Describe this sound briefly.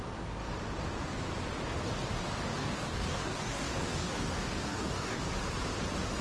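Steady roar of rushing water from a fast river or waterfall, an even noise with no let-up.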